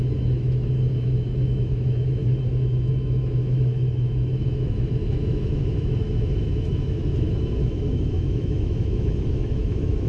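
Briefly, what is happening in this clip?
Cabin drone of an ATR 72-500's turboprop engines and propellers during a slow taxi, a steady, even rumble.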